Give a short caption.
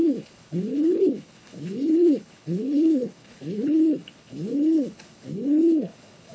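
Pigeon cooing.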